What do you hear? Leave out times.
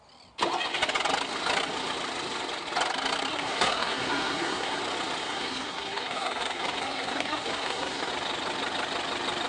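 Deutz-Fahr tractor's diesel engine running steadily under load while pulling a 28-disc harrow through the soil.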